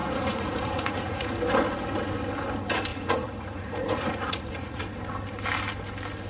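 Motorcycle engine running at low revs as the bike rolls up and stops. From about two and a half seconds in, scattered clicks and knocks follow.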